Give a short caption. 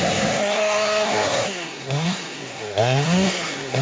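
Ported Dolmar 116si two-stroke chainsaw on a 25-inch bar, cutting through a large log at full throttle.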